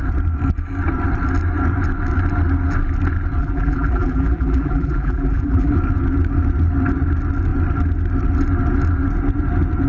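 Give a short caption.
Steady wind rush over a bike-mounted action camera's microphone, mixed with tyre and road noise from the bicycle rolling along; loud and unbroken.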